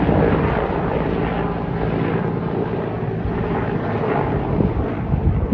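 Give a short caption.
Mi-8 twin-turboshaft transport helicopter flying in on its landing approach.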